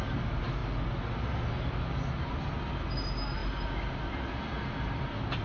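Steady driving noise of a car on the road: a continuous low rumble of engine and tyres with a lighter hiss above it.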